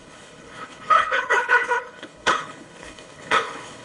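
A girl's high-pitched, wordless cry in short broken bits about a second in, then two sharp sudden sounds about a second apart.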